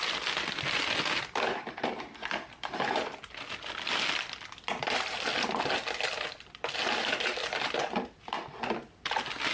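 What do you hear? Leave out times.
Clear plastic zip bags crinkling and rustling as they are handled and opened, with many small clicks and clinks from the metal rhinestone charms inside and the plastic organizer drawers.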